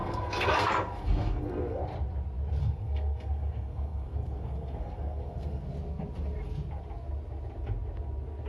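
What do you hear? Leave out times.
A 1971 passenger lift (0.65 m/s, 350 kg) set going.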